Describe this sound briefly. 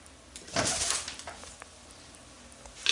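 A toucan handling small paper and plastic items with its bill on a countertop: scattered knocks and short rustling bursts.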